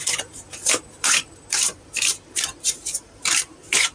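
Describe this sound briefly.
A tarot deck being shuffled by hand.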